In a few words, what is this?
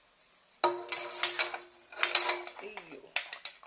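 ladle and pot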